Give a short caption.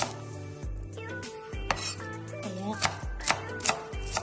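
Chef's knife chopping white onion on a wooden cutting board.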